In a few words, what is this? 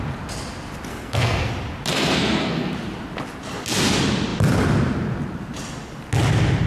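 volleyball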